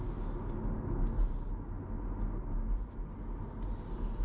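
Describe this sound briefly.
Skoda Kamiq 1.0 TSI on the move: steady low engine and road rumble.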